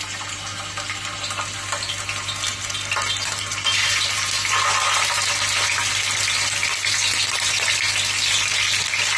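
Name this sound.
frying food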